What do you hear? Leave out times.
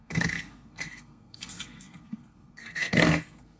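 Fillet knife cutting along a northern snakehead's scaly skin and flesh on a plastic cutting board.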